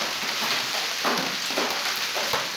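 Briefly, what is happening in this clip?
Hailstorm: hailstones and heavy rain beating down on a stone-paved courtyard, a dense steady hiss dotted with many small sharp hits.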